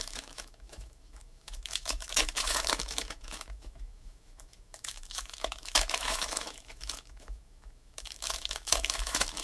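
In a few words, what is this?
card pack wrapper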